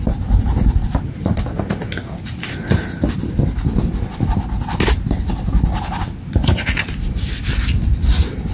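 A small hand tool rubbing and scraping along the edge of a book page, working excess ink into the paper: irregular scratchy strokes with small clicks.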